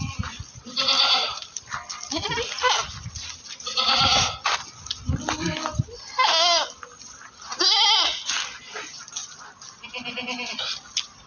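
Sirohi goats bleating in a pen: about half a dozen separate wavering calls from different animals, the loudest a little past the middle. A few low thumps are heard near the start.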